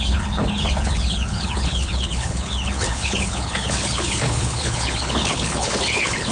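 A brood of young chicks and ducklings peeping together: a steady chorus of short, falling chirps, several a second, over a low rumble.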